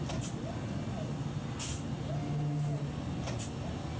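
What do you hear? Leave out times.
Orion 2100 sail plotter at work drawing a pattern line on sailcloth: its motor whine glides up, holds and falls as the head moves, over a steady low hum.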